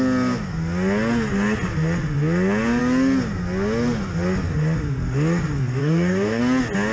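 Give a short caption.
Polaris Axys snowmobile's two-stroke engine revving up and down again and again as the throttle is worked through deep powder, with a few held stretches at high revs and brief drops when the throttle is let off.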